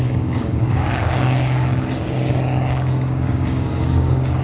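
Propeller and piston engine of an MXS aerobatic monoplane in flight, a steady low drone with slight swells in level.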